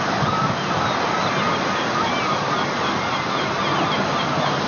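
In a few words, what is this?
sea waves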